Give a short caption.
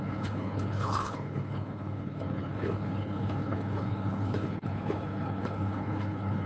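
Eating sounds: chewing and small, irregular mouth and hand clicks as fried fish, green beans and rice are eaten by hand.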